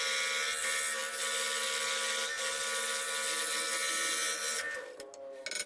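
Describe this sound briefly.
Scroll saw running and cutting wood: a steady motor hum with the blade's fast rasping through the board.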